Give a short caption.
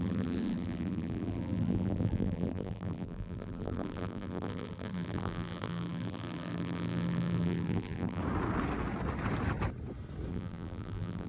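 A 4x4 SUV's engine pulling under load through deep mud, its revs rising and falling several times.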